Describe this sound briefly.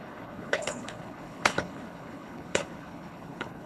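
A plastic TV remote control being handled by a baby: irregular sharp clicks and knocks, one to three at a time, as it is tapped, pressed and knocked about.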